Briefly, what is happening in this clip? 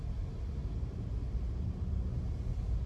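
Car driving along a road: a steady low rumble of engine and road noise.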